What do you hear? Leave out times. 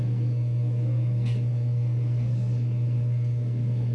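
A steady, loud low hum, unchanging throughout.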